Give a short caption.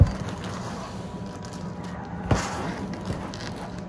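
A cardboard box is pushed and shifted inside a cardboard shipping carton on a table, with light scraping and rubbing.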